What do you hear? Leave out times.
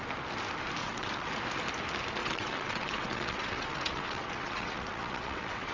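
Rain falling on a rooftop.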